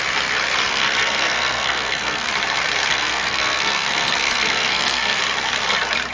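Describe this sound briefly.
Hammer drill with a masonry bit boring through a wooden sill plate into the concrete foundation for anchor bolts. It runs in a long stretch, goes quieter, gives two short bursts.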